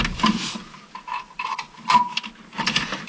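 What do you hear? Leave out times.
Plastic rustling and small clicks as the power lead's snap-on connector is handled and plugged into the underside of an Emporia Vue energy monitor.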